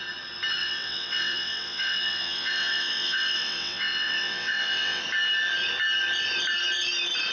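Caltrain double-decker commuter train pulling into a station, its running and hissing growing louder near the end as it draws alongside, with a ringing tone repeating about one and a half times a second throughout.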